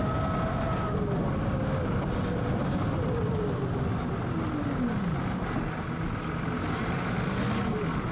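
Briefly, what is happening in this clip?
John Deere 6155R tractor's six-cylinder diesel engine running steadily while the tractor pushes snow with a front-mounted plow.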